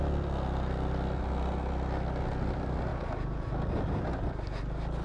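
Motor scooter engine held at steady, fairly high revs under throttle as it pushes along a rough dirt forest track, with a few knocks about four seconds in.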